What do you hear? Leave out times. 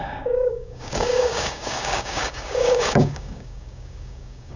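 A run of short, breathy gasps and hisses on the film's sound track, several ending in a brief held tone.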